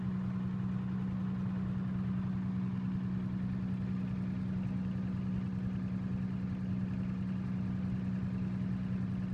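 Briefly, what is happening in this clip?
Diesel generator engine running steadily under a constant note on diesel fuel alone.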